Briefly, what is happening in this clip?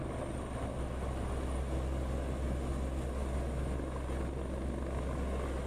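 Airbus EC175 twin-turboshaft helicopter hovering low and close: a loud, steady low rotor beat under dense engine and rotor-wash noise, with a thin high turbine whine running over it.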